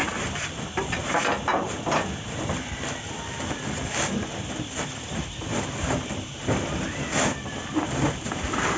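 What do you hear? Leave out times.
Woven plastic sack rustling and crinkling as its gathered mouth is worked and closed by hand with twine.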